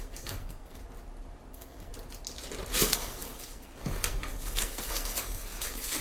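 Plastic shrink-wrap being picked at and peeled off a cardboard box, crinkling and tearing, with a louder rip about two and a half seconds in and steadier crinkling after that.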